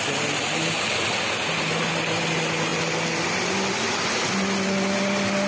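Small forest waterfall pouring over a rock ledge into a pool, a steady rushing splash. Under it, a low held hum steps between a few pitches every second or two.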